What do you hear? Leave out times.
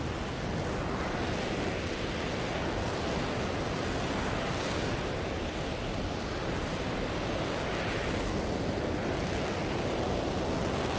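RS-25 liquid-hydrogen/liquid-oxygen rocket engine in a hot-fire test, giving a steady, even rush of noise with no breaks or changes.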